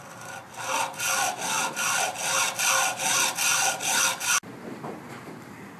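Hacksaw cutting through a carbon-fibre paddle shaft with quick, even back-and-forth strokes, about two and a half a second. The sawing stops abruptly about four and a half seconds in.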